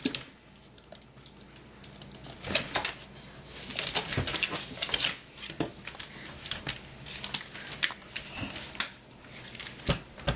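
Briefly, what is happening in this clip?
Irregular clattering, knocks and scrapes of claws and bodies against a hard tile floor and glass, as two tegu lizards struggle while mating.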